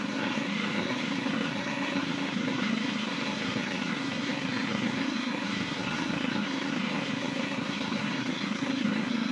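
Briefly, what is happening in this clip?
Small engine of a dynamic cone penetrometer rig's hydraulic power unit running steadily at a constant speed while the hydraulic puller draws a test rod out of the ground.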